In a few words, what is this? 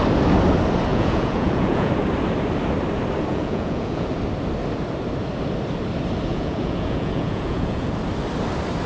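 ocean waves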